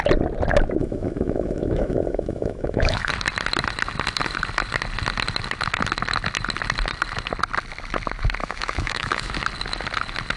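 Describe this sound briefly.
Rough, storm-driven sea water sloshing and gurgling around a camera held at the surface.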